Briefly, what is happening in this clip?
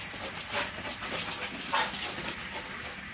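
Two Belgian Malinois play-fighting: dog panting and whining, with many short scuffs and clicks as they tussle. A steady low hum runs under them for most of the time.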